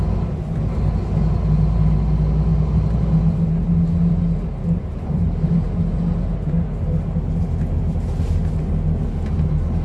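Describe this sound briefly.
A Scania N230UD double-decker bus's five-cylinder diesel engine and road rumble, heard from the upper deck while the bus is driving. The engine note rises and falls with the driving, over a constant low rumble.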